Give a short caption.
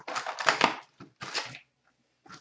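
A sealed trading-card hobby box being opened by hand and its card packs handled and torn open: irregular bursts of cardboard and foil wrapper tearing and crinkling, with short pauses between.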